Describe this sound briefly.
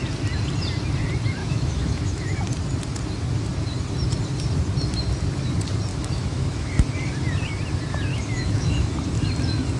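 Autumn nature ambience: birds chirping in short notes over a steady low rumble, with faint scattered clicks.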